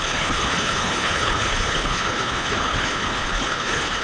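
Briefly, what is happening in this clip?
Steady rush of ocean surf breaking and churning among shoreline rocks.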